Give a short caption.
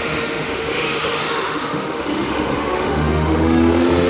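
A 71-605 (KTM-5M3) tram approaching along the tracks and pulling into the stop. It grows steadily louder.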